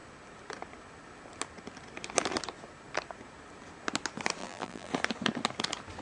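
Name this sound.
plastic bag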